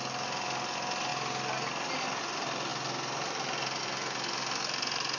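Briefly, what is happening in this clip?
Mamod model steam engine running fast and steady: a rapid, buzzing beat with a hiss of steam.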